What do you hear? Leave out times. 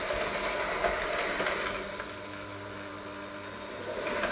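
Electric hand mixer running and kneading a stiff dough in a stainless steel bowl. Its motor hums steadily, and the sound swells and eases several times as the hooks work through the dough.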